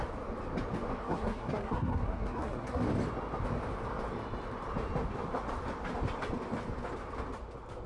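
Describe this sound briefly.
Passenger train running on jointed track, heard from an open coach door: wheels rumbling and clattering.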